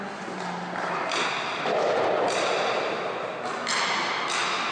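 Ice hockey skate blades scraping the rink ice and a stick working a puck, in a few separate scrapes and taps. The loudest scrape comes about two seconds in and dies away slowly in the rink hall.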